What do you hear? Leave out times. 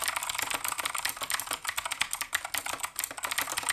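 Fast typing on a Keychron K2 mechanical keyboard in its aluminum case: a dense, continuous run of key clicks and clacks.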